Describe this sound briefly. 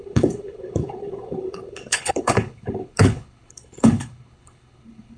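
Hard plastic hose fittings clicking and knocking as they are handled: the black connectors and filter of a cordless pressure washer's braided inlet hose. The clicks come in scattered clusters.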